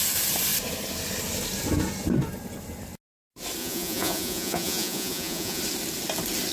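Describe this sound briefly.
Vegetables sizzling as they fry in a nonstick pan, stirred with a wooden spatula that scrapes and knocks against the pan.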